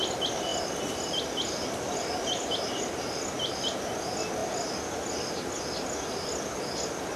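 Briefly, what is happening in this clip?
A steady, evenly pulsing high-pitched insect chirping over a low background hum of outdoor noise.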